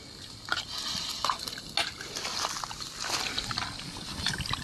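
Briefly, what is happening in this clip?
Metal spoon stirring chicken pieces in an iron kadai, clinking and scraping against the pan in scattered sharp knocks.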